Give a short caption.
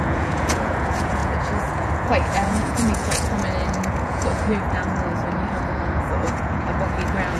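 Indistinct voices in the background over a steady low rumble.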